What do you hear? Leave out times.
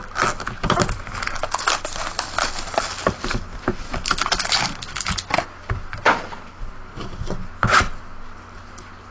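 Cardboard and plastic wrappers tearing and crinkling as a trading-card hobby box is opened by hand and its packs and cards are handled: an irregular run of rustles, snaps and clicks.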